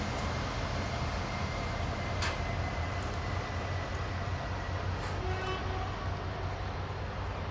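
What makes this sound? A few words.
diesel locomotive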